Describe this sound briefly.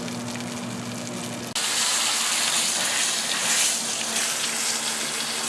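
Beef roast searing in hot fat in a cast iron skillet.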